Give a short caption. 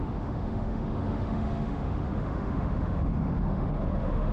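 Steady low rumble of outdoor street noise, strongest in the bass and without any distinct events.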